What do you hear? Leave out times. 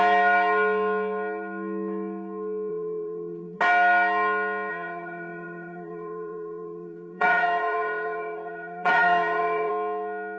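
Two bronze church bells, tuned f' and as', ringing together in a full peal, heard close up in the bell tower. Four strong clapper strikes come.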